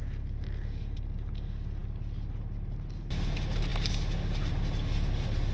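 Truck engine running with a steady low rumble, heard from inside the cab as the truck creeps forward. About three seconds in, a louder, even rushing noise cuts in suddenly and carries on over the engine.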